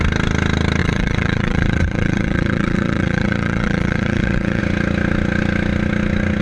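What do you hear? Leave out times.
Racing lawnmower's small petrol engine catching and running.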